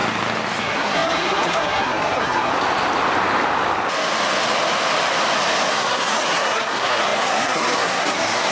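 Scania R-series V8 trucks with loud open exhaust pipes driving past at close range, a dense, loud engine and exhaust sound. The sound changes abruptly about halfway through as one passing truck gives way to another.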